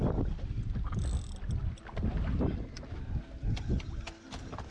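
Wind gusting on the microphone aboard a small boat at sea, a heavy rumble that swells and falls, with scattered light clicks in the second half.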